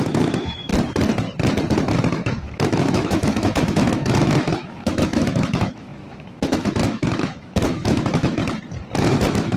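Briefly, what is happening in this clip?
Fireworks display firing rapidly.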